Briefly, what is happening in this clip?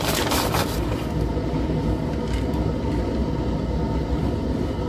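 Plastic shredded-cheese bag crinkling and light handling clicks as shredded cheese is sprinkled into hard taco shells.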